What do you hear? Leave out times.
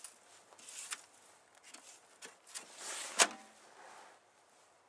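Snow and a plastic bag rustling as the snow is emptied into a microwave oven.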